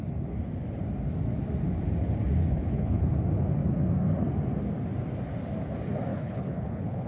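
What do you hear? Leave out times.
Jet noise from a USAF F-35A's single Pratt & Whitney F135 afterburning turbofan flying overhead in a display.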